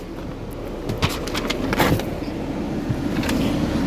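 A few sharp clicks and knocks of handling and movement as someone settles into a car's driver's seat, over the steady rush of the cabin air-conditioning fan.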